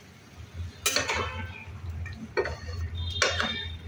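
A spatula scraping and knocking against a metal pan while chicken pieces are stirred with spices. There are several separate strokes, the loudest near the end with a short metallic ring.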